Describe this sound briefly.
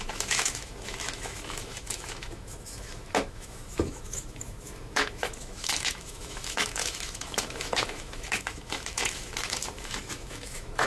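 Dyed gym chalk crushed and squeezed by hand, with irregular crunching and crumbling as chunks break apart into powder and a few louder sharp cracks among them.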